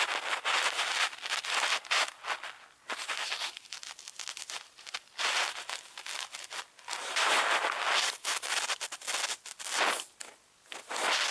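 Soft, irregular rustling and scratching handling noise close to the microphone, coming in uneven bursts with short clicks between them.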